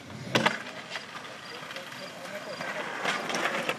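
Skateboard wheels rolling on pavement, growing louder as the rider approaches, with a sharp clack about half a second in.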